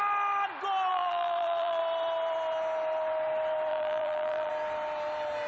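Football commentator's drawn-out goal call. A short held shout is cut off after under a second, then one long call of about five seconds follows, its pitch slowly falling, announcing a goal.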